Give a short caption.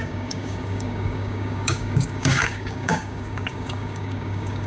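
Pot of pelmeni boiling with a steady bubbling hiss, while a metal skimmer knocks against the stainless steel pot in sharp clinks now and then, several coming in quick pairs.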